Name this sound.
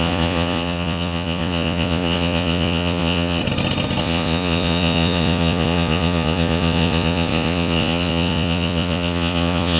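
outboard motor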